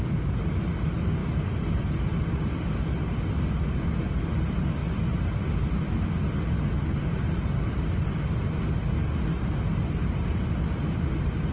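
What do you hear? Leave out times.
Steady cabin noise of a Boeing 747-400 airliner on approach, heard from inside the passenger cabin: an even, heavy rumble of engines and airflow, strongest in the low end and unchanging throughout.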